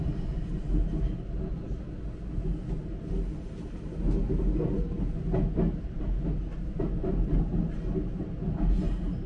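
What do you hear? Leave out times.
JR Central Type 313 electric train heard from the cab, running with a steady low rumble and wheel clicks over rail joints and points as it comes into a station.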